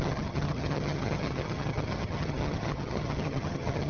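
Kawasaki KLR 650's single-cylinder engine running at a steady cruise, mixed with wind rush on the camera microphone as the motorcycle rides along.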